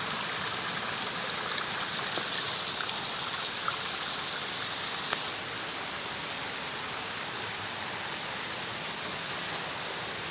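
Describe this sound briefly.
A river in flood pours over a low concrete weir, making a steady rush of falling water.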